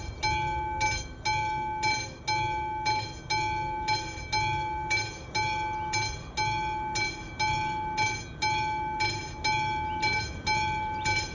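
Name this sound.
crossing bell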